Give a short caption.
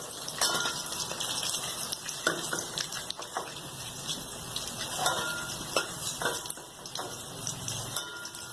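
Fish pieces frying in hot oil in an iron kadhai, sizzling steadily, while a metal spatula scrapes and clicks against the pan and a steel plate as the fully fried pieces are lifted out one by one.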